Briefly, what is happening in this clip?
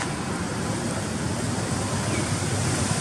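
Steady rushing outdoor background noise with a low rumble, slowly growing louder.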